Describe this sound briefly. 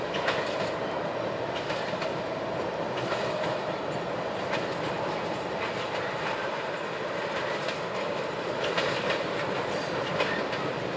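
Railroad cars rolling past on the track, their wheels clicking over the rail joints.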